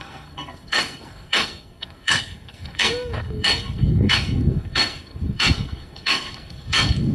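A steady series of about ten sharp knocks, about one every two-thirds of a second.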